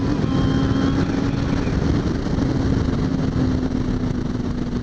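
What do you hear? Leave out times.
Suzuki GSX650F's inline-four engine running at road speed.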